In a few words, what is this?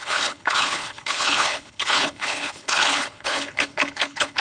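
trowel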